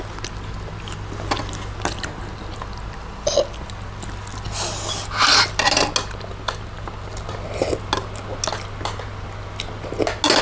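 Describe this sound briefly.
Close-miked eating sounds: fingers picking at crispy fried chicken and rice on plastic plates, and chewing. These come as scattered soft clicks, crackles and smacks.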